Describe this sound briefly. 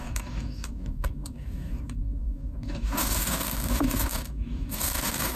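Handling noise from a plastic takeaway bag and a plastic drink cup being set into a car's cup holder: crinkling and small clicks.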